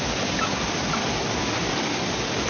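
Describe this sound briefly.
Waterfall and a fast, muddy stream rushing over boulders: a loud, steady rush of water.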